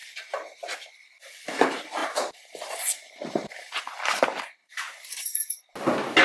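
A string of short close-up handling sounds: a MacBook's aluminium lid being shut, the flap and metal buckle of a leather bag being handled, and notepad paper being flipped. About five and a half seconds in, a steady background noise starts.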